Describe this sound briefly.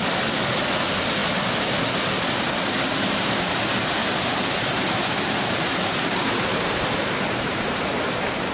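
Steady rush of a narrow waterfall plunging into a rock-walled pool, a dense, even hiss.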